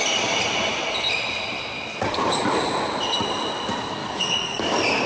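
Tennis ball struck by racquets during a doubles rally on an indoor hard court: three sharp hits about two and a half seconds apart, each ringing briefly in the hall.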